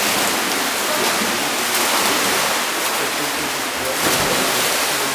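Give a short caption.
Water splashing in an indoor pool during water polo play: a steady, even wash of noise, with a few faint, brief voices.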